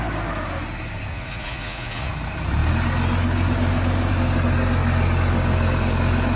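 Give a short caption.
Engine of a small tracked rice-sack carrier running under load, its speed stepping up and down several times as it drives along.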